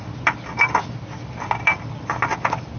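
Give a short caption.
A spin-on oil filter being turned by hand on its engine mount.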